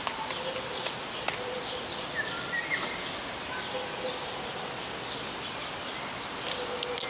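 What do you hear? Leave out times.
Outdoor ambience: a steady hiss with faint chirps and a scattering of sharp clicks.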